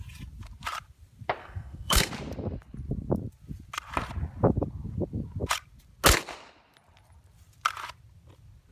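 Gunshots on an outdoor shooting range: two loud sharp shots about four seconds apart, with several fainter shots between them and one near the end.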